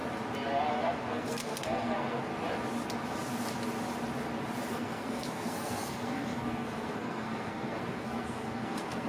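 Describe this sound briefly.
Steady hum of a coastal passenger ship's machinery heard from the open deck.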